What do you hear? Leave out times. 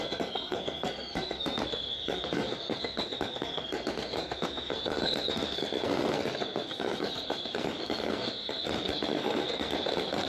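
Daytime fireworks going off in a rapid, unbroken string of crackling bangs. A high falling whistle repeats over them for much of the time.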